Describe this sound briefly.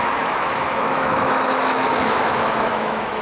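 A road vehicle passing at some distance.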